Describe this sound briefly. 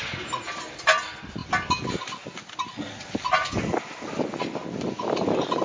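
Irregular knocks, clanks and rattles from a bull-riding bucking chute as a rider sets his grip in the bull rope on a bull.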